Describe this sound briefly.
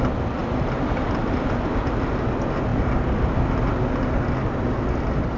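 Steady noise of car traffic driving alongside on a busy multi-lane road, heard from a moving bicycle.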